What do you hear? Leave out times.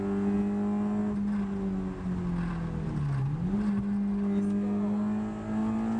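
Citroën Xsara VTS rally car's engine heard from inside the cabin, pulling hard at high revs. The engine note climbs slowly, steps down briefly.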